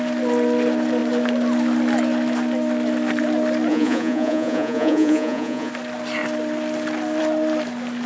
Te Atatu Peninsula, Auckland, New Zealand - Dawn Opening Ceremony
Dawn opening ceremony for the 2016 Harbourview Sculpture Trail
5 March